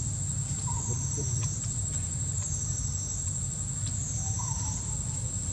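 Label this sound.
insects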